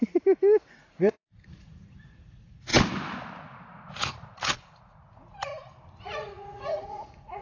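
A single shotgun shot about two and a half seconds in, with a long echoing tail, followed by two sharp clicks. A man laughs at the start, and a dog calls briefly near the end.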